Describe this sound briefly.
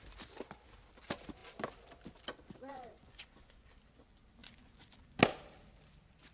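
Split firewood knocking and thunking as pieces are pulled from a log pile and handled, with footsteps.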